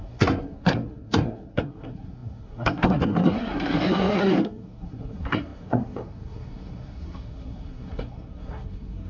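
Footsteps crunching on gravel, about two a second at first, over a steady low rumble. A louder rustling scrape runs for about two seconds, from about three seconds in, and is followed by fainter, scattered steps.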